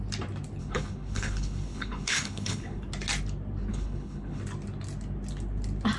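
Eating noises: a string of irregular small clicks and clinks, utensils against a bowl and chewing, the loudest a little over one and a half seconds in.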